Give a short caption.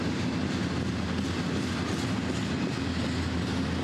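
Double-stack intermodal freight train's loaded well cars rolling past: a steady, even noise of steel wheels on rail and rattling cars.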